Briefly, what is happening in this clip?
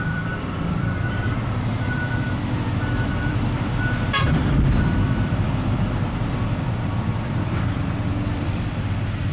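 Hitachi EX1900-6 mining excavator's diesel engine running steadily under load.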